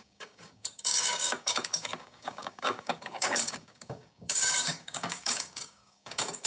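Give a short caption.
Rapid clicks, taps and metallic rattles of a drum's metal hoop and hardware being handled and fitted, mixed with workshop handling of wood.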